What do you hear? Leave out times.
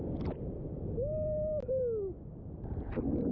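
Whitewater rapids rushing loudly over a kayaker's action-camera microphone.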